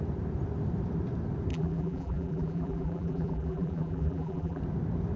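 Steady low rumble of an airliner cabin in cruise flight, the engines and rushing air making an even, unbroken noise. There is a faint click about one and a half seconds in.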